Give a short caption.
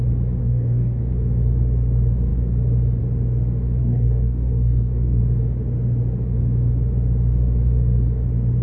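Steady low machine hum with a deep rumble under it and a fainter steady tone above, running on without a break except for a few brief dips. The resident takes it for machine noise coming from a neighbouring apartment.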